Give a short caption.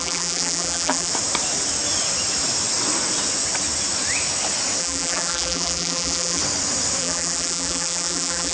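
A steady, high-pitched chorus of insects droning without a break.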